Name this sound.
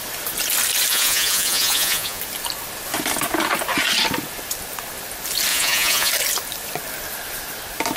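water splashing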